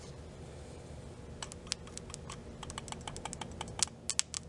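Irregular sharp, light clicks, getting thicker through the second half, as a test lead's clip is worked against the terminals of a seized motorcycle fuel pump; the pump motor itself makes no sound because it is frozen up.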